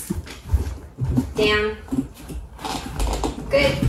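A large dog's footsteps on a tile floor, with light knocks and claw clicks as it walks off and steps onto a raised cot bed. Two short words are spoken between them.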